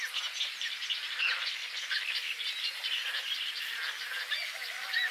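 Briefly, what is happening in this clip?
Great egret chicks begging at the nest.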